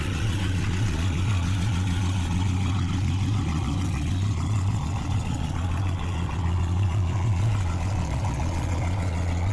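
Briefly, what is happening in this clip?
Chrysler 300C's swapped-in 6.1 L SRT8 Hemi V8 idling steadily through its exhaust, a low, even note with no revving.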